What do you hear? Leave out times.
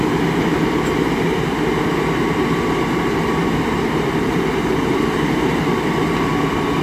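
Old Hitachi crawler excavator's diesel engine running steadily under digging load.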